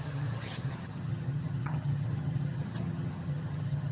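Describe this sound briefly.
Hand tool working on a cast-aluminium throttle body.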